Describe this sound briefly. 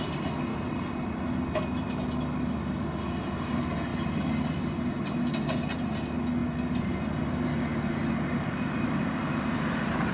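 Diesel engine of a Volvo EC250E crawler excavator running steadily while it works, with a few faint knocks.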